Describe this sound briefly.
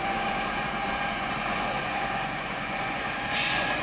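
Tatra 148 fire tanker's air-cooled V8 diesel running steadily under load, with a constant whine over the engine noise.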